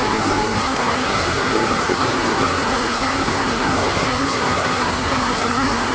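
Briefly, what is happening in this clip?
Volvo inline five-cylinder engine on a chassis dyno. First a steady fan-like rush.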